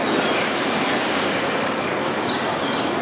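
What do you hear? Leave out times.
Steady outdoor ambient noise, an even wash of sound with no single clear source.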